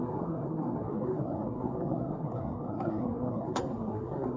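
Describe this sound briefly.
Steady in-flight cabin drone of an Airbus A380, engine and airflow noise heard from inside the passenger cabin, with a few faint scattered clicks.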